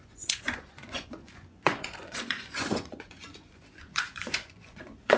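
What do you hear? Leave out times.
A Challenge Strada tubeless tire being levered and pushed onto a carbon-fibre rim with a Pedro's plastic tire lever: a run of irregular sharp clicks and snaps as the bead and lever hit the rim, with short stretches of rubber rubbing.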